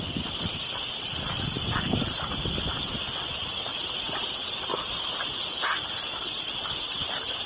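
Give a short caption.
A steady, high-pitched drone of cicadas buzzing in the summer heat, with a few soft knocks and scuffs of footsteps on the dirt path.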